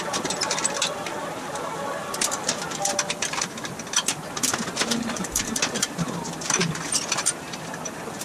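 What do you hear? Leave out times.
Garage work noise: scattered clicks, clinks and knocks of hand tools and metal wheel and axle parts.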